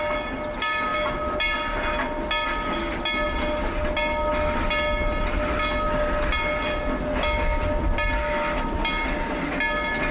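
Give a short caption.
Narrow-gauge steam locomotive working.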